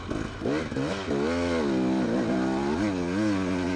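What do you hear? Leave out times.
Off-road enduro motorcycle engine revving up and down over and over with the throttle.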